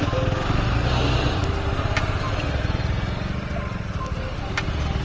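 Hero Xtreme 160R motorcycle's single-cylinder engine running with a steady low pulsing throb.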